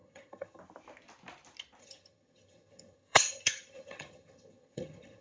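Kimar pistol's metal mechanism being handled: a run of small clicks and rattles, then two sharp, loud clacks about a third of a second apart, and a lighter click near the end.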